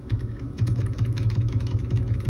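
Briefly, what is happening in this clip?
Rapid clicking from computer controls as a long on-screen list is scrolled down, in two runs.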